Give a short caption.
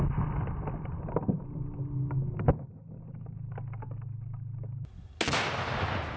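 Two blasts of a one-pound homemade Tannerite charge.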